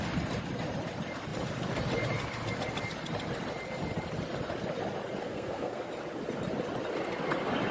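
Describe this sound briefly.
10¼-inch gauge miniature steam train running along the track, with a steady rumble and rattle of the locomotive and carriages.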